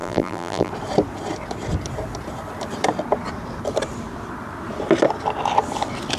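Small clicks and scrapes of a screwdriver and fingers working the plastic underside of a Segway Navimow robotic mower, opening the accessory port cover; one sharper plastic click about five seconds in.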